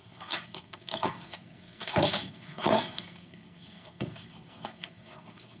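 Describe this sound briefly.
Pages of a book being handled and turned: scattered paper rustles and flaps.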